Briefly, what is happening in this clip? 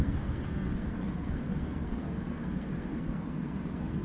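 Steady low outdoor rumble with no distinct source.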